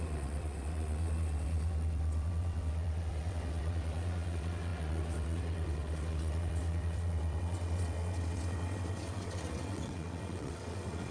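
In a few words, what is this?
train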